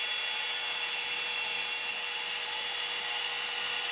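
Revlon blow-dry brush running on high as a plain hair dryer with its brush attachment off: a steady rush of air with a steady motor whine.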